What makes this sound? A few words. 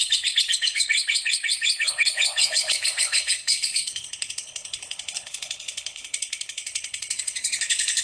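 lovebird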